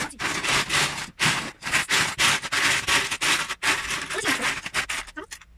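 Hands raking and sifting through a plastic tub of loose Lego bricks, small plastic pieces clattering and rattling in uneven spells, stopping about five seconds in.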